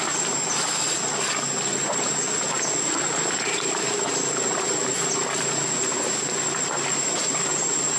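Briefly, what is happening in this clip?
A steady, high-pitched insect drone held unbroken throughout, with a few faint scattered clicks and rustles.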